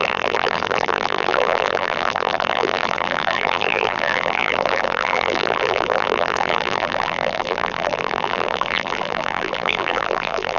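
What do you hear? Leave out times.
Flowing river water, an even rushing hiss, with birds chirping over it in quick repeated calls.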